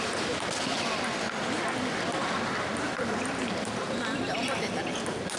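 Table tennis ball clicking sharply off bats and table in an irregular run of hits, over a steady murmur of spectators talking in a large hall.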